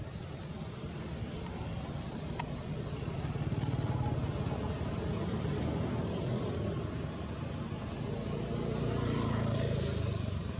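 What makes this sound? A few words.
traffic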